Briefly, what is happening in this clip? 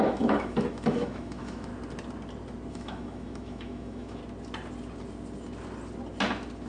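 Distributor being worked down into its bore on the V8 engine by hand, its metal housing clinking and knocking against the engine.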